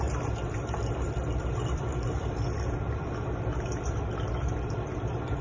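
Liquid poured in a thin stream from one glass mason jar into another jar of lemonade: a faint, steady trickle and splash.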